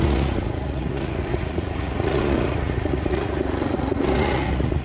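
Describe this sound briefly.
Mega Moto 212 mini bike's 212cc single-cylinder engine running hard on the trail, its pitch rising and falling with the throttle.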